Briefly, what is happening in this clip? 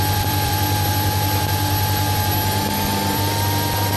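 A Citabria's engine and propeller heard from inside the cabin during a spin.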